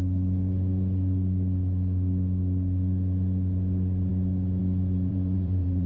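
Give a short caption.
Cabin sound of a Saab 340B's GE CT7-9B turboprops during landing: a loud, steady low propeller drone that does not change in pitch.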